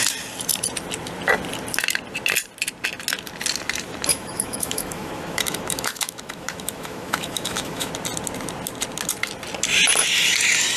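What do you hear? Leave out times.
Plastic clicks and clatter of a Plarail toy train being handled.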